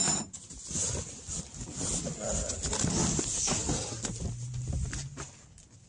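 Rustling and crinkling of plastic packaging and cardboard being handled while an inflatable's storage bag is taken out of its box, with a brief low hum near the end.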